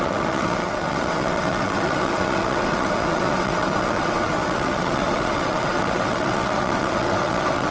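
SNCF BB26000 electric locomotive moving slowly through the tracks: a steady whirring hum with a faint, thin high whine over it, without wheel clacks.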